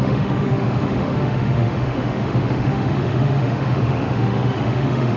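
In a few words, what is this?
subway train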